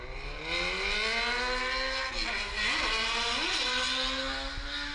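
Motorcycle engine revving loudly. Its pitch climbs over the first two seconds, dips and jumps in a few quick throttle blips about halfway through, then holds at steady high revs.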